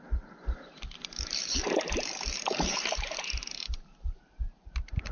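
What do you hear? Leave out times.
Spinning reel cranked during a lure retrieve.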